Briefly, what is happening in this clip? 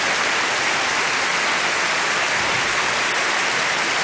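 An audience applauding.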